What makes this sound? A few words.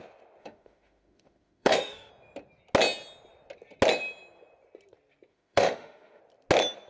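handgun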